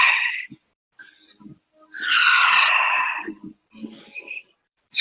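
A woman exhaling hard through the mouth in time with exercise reps, three long breaths out about two and a half seconds apart, the last starting near the end.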